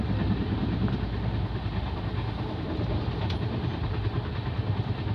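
Moving train heard from inside the coach: a steady low rumble of wheels on the track while crossing a bridge, with a single sharp click about three and a half seconds in.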